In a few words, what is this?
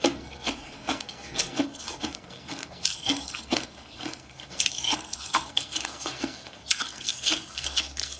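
ice chewing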